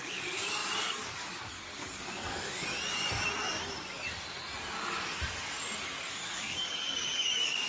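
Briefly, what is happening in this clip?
Electric 1:8-scale RC GT cars racing past, their motors whining high and rising and falling in pitch as they accelerate and brake, over a hiss of tyres on wet asphalt.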